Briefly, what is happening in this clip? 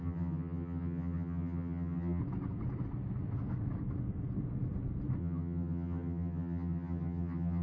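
Steady road and running noise heard inside the cabin of a moving Chrysler PT Cruiser: a continuous low rumble.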